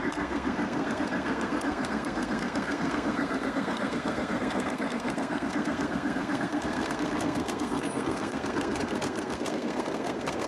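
Steady engine-like running noise with a fast, fluttering clatter and scattered sharp ticks.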